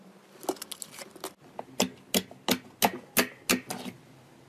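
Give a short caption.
Slime squeezed and kneaded by hand, crackling and squishing.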